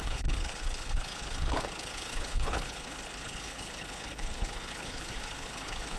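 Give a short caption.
Pickup engine idling with a few heavy thumps.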